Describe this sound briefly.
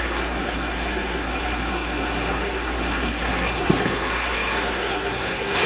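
KYB Mini-Motion electro-hydraulic actuator's electric pump motor running with a steady whine as it strokes the snow-plow tilt ram.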